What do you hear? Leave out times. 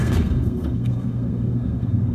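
Elevator car running, a steady low hum and rumble inside the small steel cab.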